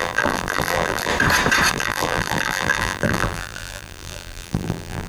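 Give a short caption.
Shoulder plane shaving the shoulder of a wooden tenon.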